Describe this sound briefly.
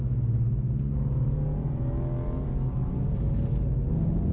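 VW Golf 7 GTI TCR's turbocharged 2.0-litre four-cylinder running at low speed in slow traffic.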